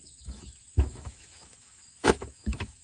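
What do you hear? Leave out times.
Tools and gear being handled and lifted out of a car's cargo area.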